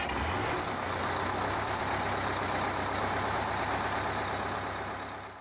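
A heavy vehicle's engine running steadily, fading and then cutting off near the end.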